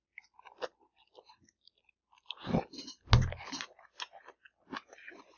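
Close-up chewing and small wet mouth clicks of people eating rice noodles, with a louder low thump a little over three seconds in.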